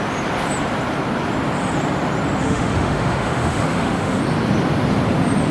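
Distant rumble of an Airbus A320-214's CFM56 jet engines as the airliner rolls out on the runway after touchdown, growing slightly louder, with wind buffeting the microphone.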